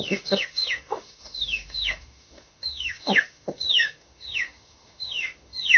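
Free-range chickens clucking while feeding: a string of short, high calls that fall in pitch, about two a second, with a few lower clucks among them.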